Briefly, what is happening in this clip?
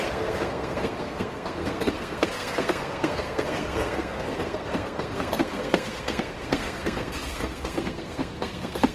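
Freight train of tank cars rolling past close by: a steady rumble of steel wheels on rail, with frequent clicks and clunks as the wheels pass over the rail.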